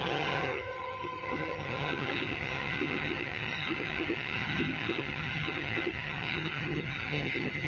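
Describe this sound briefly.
A train horn sounds three short blasts, the last the shortest.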